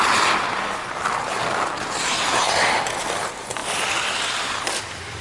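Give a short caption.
Hockey skates scraping and carving on ice in repeated swishing strides.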